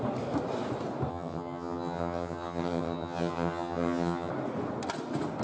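Foosball table in play: a continuous clatter of rods and figures rattling over a steady hall din, with a few sharp knocks of the ball being struck near the end.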